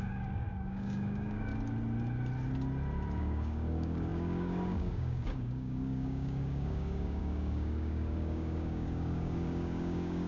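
Holden VE Commodore SS's 6.0-litre V8 heard from inside the cabin, accelerating hard with the revs climbing. About five seconds in there is a quick upshift, the pitch drops sharply, and the engine pulls and climbs again in the next gear.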